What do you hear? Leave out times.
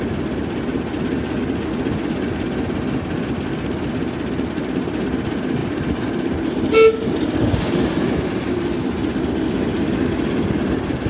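Class 08 diesel shunter's English Electric six-cylinder engine running as the locomotive moves, a steady low rumble.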